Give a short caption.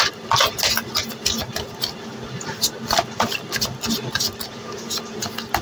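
Tarot cards being shuffled by hand: irregular soft clicks and snaps as cards slide and slap against the deck.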